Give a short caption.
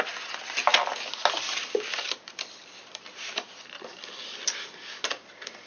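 Patterned paper being handled, folded and pressed flat on a craft mat.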